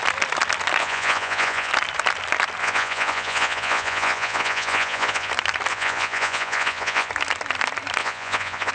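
Crowd applauding with dense clapping that thins out and fades near the end.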